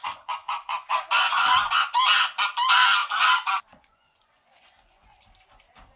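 Geese honking: a quick run of repeated calls that swells into a loud, overlapping clamour and stops suddenly about three and a half seconds in, leaving only faint clicks.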